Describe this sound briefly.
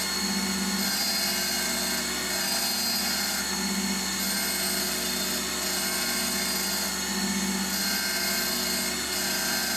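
LIP 515 surface grinder with its wheel grinding the workpiece on the magnetic chuck.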